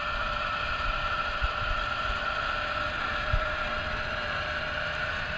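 Small antenna rotator motor whining steadily as it turns the magnetic loop antenna, with a low wind rumble on the microphone.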